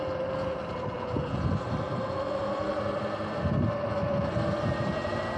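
Sur-Ron electric dirt bike's motor and drive whining while riding slowly, the pitch dipping slightly and rising again toward the end as the bike picks up speed. Low gusts of wind hit the microphone, strongest about three and a half seconds in.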